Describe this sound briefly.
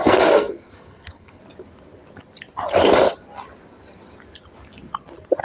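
Close-up eating sounds of yogurt-soaked dahi bhalla (lentil dumplings) eaten by hand.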